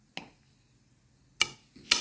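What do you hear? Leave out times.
Table knife clinking and knocking against a plate while slicing through a fruit cake: about nine short, sharp clicks at uneven intervals, some in quick pairs.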